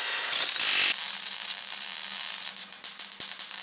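Abrasive cut-off wheel grinding through a metal tube, a loud hissing rush for about the first second, then a steady mechanical hum with a run of rapid clicks near the end.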